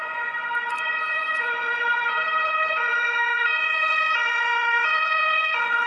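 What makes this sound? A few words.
police siren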